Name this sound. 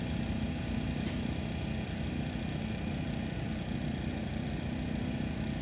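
engine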